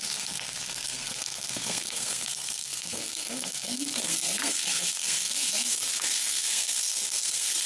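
Sliced shallots sizzling in hot gingelly (sesame) oil in a clay pot with garlic, green chillies and curry leaves, just after being added; the sizzle grows louder about halfway through, with a few light clicks. Near the end a wooden spatula starts stirring them.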